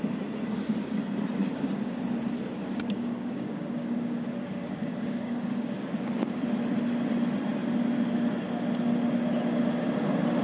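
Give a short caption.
Diesel multiple-unit train running.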